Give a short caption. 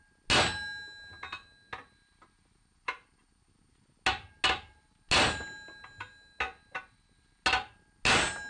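Hammer blows on a soft iron drift and crank assembly tool, knocking the halves of a Scott two-stroke motorcycle crank together through the flywheel.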